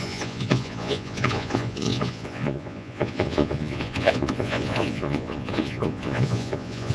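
Scattered light clicks and knocks of hands working with pipework and fittings, over a low steady hum.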